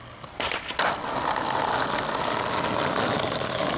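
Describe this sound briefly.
Skateboard on concrete.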